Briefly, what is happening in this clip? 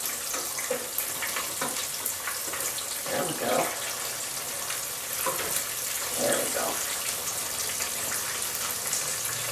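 Cornmeal-battered fish frying in hot shortening in a skillet: a steady sizzle. A few clicks and scrapes from a slotted spatula as the pieces are turned.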